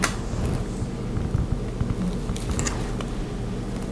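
Hands handling cotton fabric and tissue paper pattern while pinning a pleat in place: soft rustling with a few light clicks.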